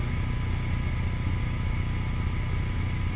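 Room tone: a steady low hum with faint hiss and a thin, faint steady tone, with no distinct events.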